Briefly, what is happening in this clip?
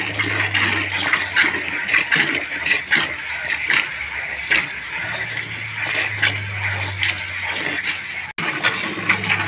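Milk squirting from a cow's teats into a plastic bucket during hand milking, a short spurt with each squeeze, over and over.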